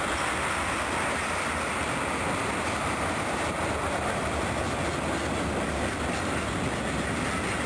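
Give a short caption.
Freight train going by.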